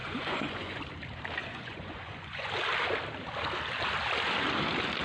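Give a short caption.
Shallow water splashing and sloshing around a fishing landing net at a pebble shoreline, swelling and fading unevenly.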